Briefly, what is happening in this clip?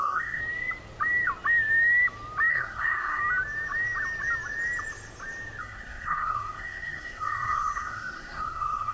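Birds calling.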